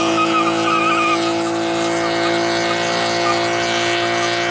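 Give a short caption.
BMW E36 coupe doing a burnout, its engine revving hard with the rear tyres spinning and squealing.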